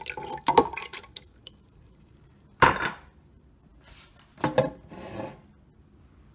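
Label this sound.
pouring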